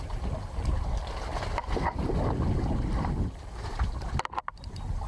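Wind buffeting the microphone: a steady low rumbling, with a few light knocks and clicks about one and a half seconds in and a brief dropout near the end.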